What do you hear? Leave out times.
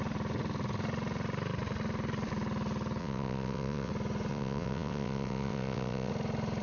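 Vehicle engine accelerating hard.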